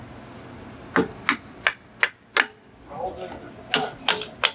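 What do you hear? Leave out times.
Sharp metallic clicks and knocks, about a dozen in irregular groups, as a brake caliper, its crusty worn pad and a steel tool are handled and knocked together.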